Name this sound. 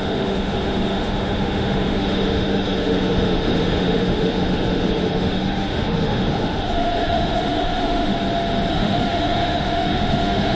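motorboat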